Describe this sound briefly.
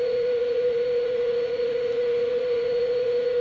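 Record Power DML320 wood lathe spinning with no tool on the wood: a steady, high motor whine.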